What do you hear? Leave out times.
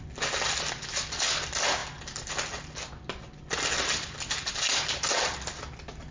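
Hands opening packs of Panini Optic basketball cards and flipping through them: crinkling of pack wrappers and cards sliding and flicking against one another in irregular bursts.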